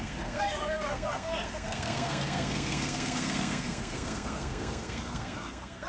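A car engine running, its note growing louder in the middle and then fading, with voices talking in the background.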